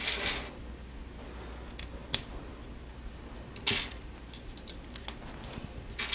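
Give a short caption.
Lego plastic bricks being handled and pressed together, giving irregular sharp little clicks and snaps.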